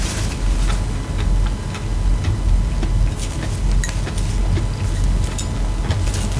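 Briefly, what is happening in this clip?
A paper napkin rustling and rubbing as fingers are wiped, together with close-up chewing sounds.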